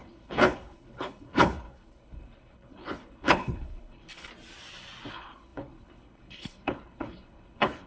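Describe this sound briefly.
Irregular clicks, knocks and clunks of hands working parts inside the stripped steel door shell of a 2012 Nissan Rogue, with plastic and metal pieces knocking in the door cavity as the handle assembly is fitted.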